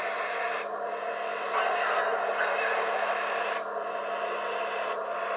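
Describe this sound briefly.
Sound decoder of an HO-scale Broadway Limited model of Santa Fe 4-6-4 Northern 3751, playing slow steam-exhaust chuffs through its speakers as the model creeps along.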